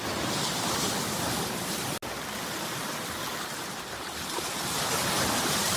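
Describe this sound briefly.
Ocean surf: waves breaking and washing in.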